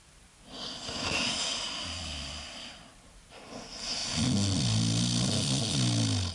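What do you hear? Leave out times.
A man imitating snoring: loud, rasping snores with a quieter breath between them.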